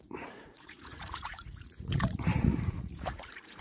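Hands splashing and rinsing in shallow river water at the bank: irregular sloshing and trickling, loudest for about a second halfway through.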